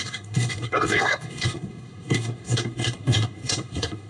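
Kitchen knife chopping a white onion on a wooden cutting board: sharp knocks of the blade against the board, a few scattered strokes at first, then a quick, even run of about five a second in the second half.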